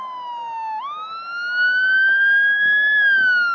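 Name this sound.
fire engine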